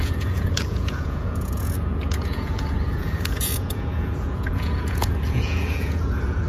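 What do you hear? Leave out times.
Steady low rumble with a faint even drone, overlaid by scattered light clicks and ticks.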